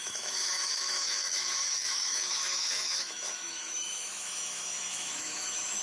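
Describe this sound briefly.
Corded handheld rotary tool grinding the aluminium of an Airsal moped cylinder, porting it for tuning.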